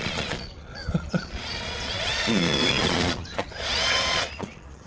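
Cordless drill run in several short bursts into a wooden beam, its motor whining steadily during each burst.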